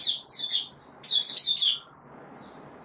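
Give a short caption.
Caged bulbul singing.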